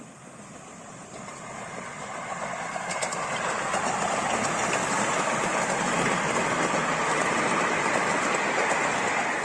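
Miniature railway train running past close by: wheels rolling and clattering on the rails, growing louder as it approaches and staying loud while the carriages go by, just starting to ease off at the end.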